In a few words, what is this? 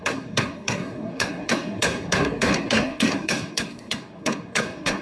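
chipping hammer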